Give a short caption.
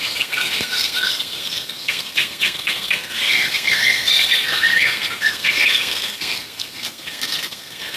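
Several songbirds singing at once in a riverside thicket, overlapping chirps and warbled phrases.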